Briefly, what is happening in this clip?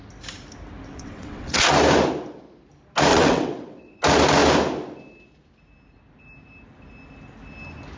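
Semi-automatic AR-style rifle fired shot by shot in an indoor range, each shot a sharp crack with an echoing tail.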